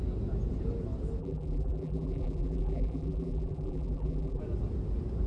Recorded inside a plane descending on London Stansted Airport.
Stansted, UK, 4 March